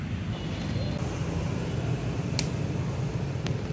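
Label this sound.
engine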